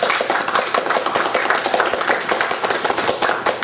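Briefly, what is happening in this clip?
Applause.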